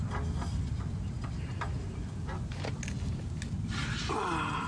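Light scattered clicks and taps of hands working a new oil filter up against the engine's filter mount, over a steady low rumble, with a brief falling squeak a little over four seconds in. The filter will not go on, and the owner suspects he bought the wrong one.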